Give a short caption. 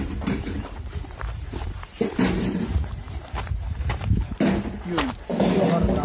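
People's voices talking in short snatches while walking, with footsteps on a dirt and gravel track.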